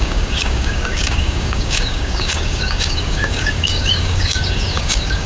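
Small blade of a Victorinox Swiss Army Camper 2 pocketknife whittling a stick, each stroke a short sharp scrape, roughly one every two-thirds of a second. Birds chirp faintly in the background.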